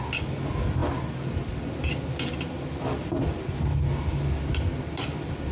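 A metal spoon spreads soft chocolate ganache inside a metal cake ring. It scrapes lightly and gives a handful of sharp clicks where it taps the ring or the bowl's edge.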